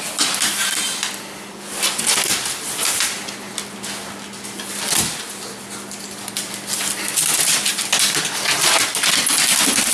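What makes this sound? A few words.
dog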